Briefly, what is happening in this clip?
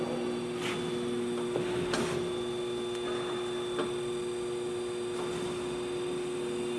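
Electric drive motor and gearbox of variable-speed power tank turning rolls running: a steady hum with a thin high whine, with a few sharp clicks.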